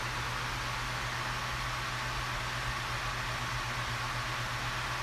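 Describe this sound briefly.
Steady cockpit noise of a jet in level cruise flight: an even rush with a steady low hum and a faint steady higher tone.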